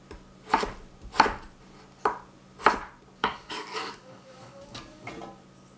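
Kitchen knife chopping peeled potatoes on a wooden cutting board: five sharp knocks, roughly one every half second to a second. After the last knock come softer scraping sounds as the chopped pieces are swept off the board with the knife into a metal pot.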